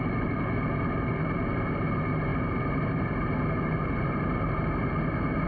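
Yamaha Niken's 847 cc three-cylinder engine running steadily while cruising in fifth gear.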